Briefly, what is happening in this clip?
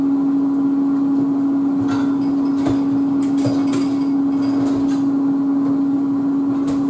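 Steady hum of a running kitchen appliance.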